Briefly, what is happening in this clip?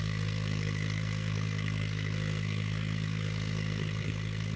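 Ferguson TE-A tractor's four-cylinder petrol engine running steadily under load, pulling a mounted plough through the soil.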